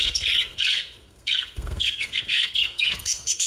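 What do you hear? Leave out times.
A flock of budgerigars chattering and chirping.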